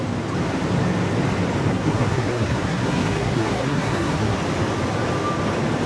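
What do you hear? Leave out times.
Steady wind and surf noise.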